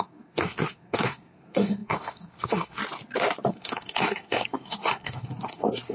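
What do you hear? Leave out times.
Clear plastic shrink wrap being slit and torn off a hobby box of baseball cards.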